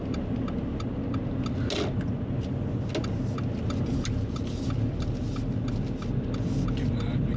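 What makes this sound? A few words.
car interior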